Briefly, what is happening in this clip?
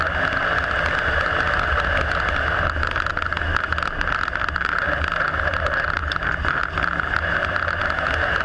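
IMCA Modified dirt-track race car's V8 engine at racing speed, heard from inside the cockpit.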